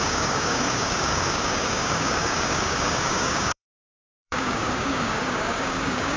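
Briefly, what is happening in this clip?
Stovetop pressure cooker venting steam through its weight valve: a loud, steady hiss, the whistle that shows the cooker is up to pressure.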